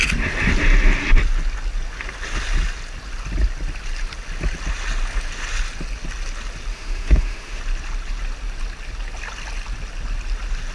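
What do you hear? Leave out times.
Creek water lapping and sloshing against a camera held at the surface.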